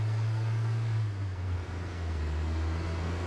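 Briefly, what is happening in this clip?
Turbocharged K20Z3 four-cylinder engine of a 2008 Honda Civic Si running on a chassis dyno, its revs rising and falling, with a high whine that climbs and dips alongside.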